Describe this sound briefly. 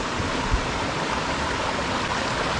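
Steady rushing of a mountain stream.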